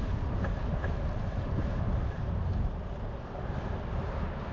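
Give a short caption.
Wind buffeting the microphone and road rumble from a bicycle rolling along a paved path, with a few faint light ticks.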